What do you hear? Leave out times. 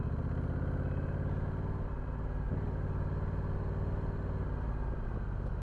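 A Honda Rebel 1100 DCT's parallel-twin engine, heard from the rider's seat while riding at low speed.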